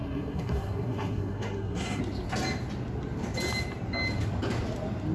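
Multimeter continuity beeper giving brief beeps as the probe tips are touched to points on a circuit board, with scratchy clicks of the probes between them. The beep signals a very low resistance, a sign of a short on the board.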